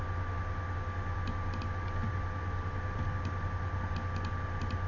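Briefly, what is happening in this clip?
Scattered clicks of a computer keyboard and mouse.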